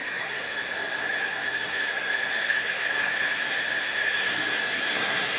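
Mitsubishi F-2 fighter's single F110 turbofan running at taxi power, a steady high-pitched whine over a rushing jet roar that grows slightly louder as the jet turns toward the listener.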